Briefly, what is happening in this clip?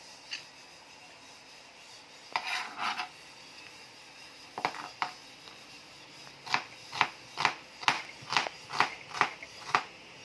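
Chef's knife chopping white onion on a plastic cutting board.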